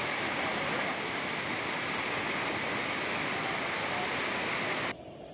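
Loud, steady rushing of a brown floodwater torrent surging down a walled river channel under a bridge. About four and a half seconds in it cuts off abruptly, giving way to a quieter, duller rushing.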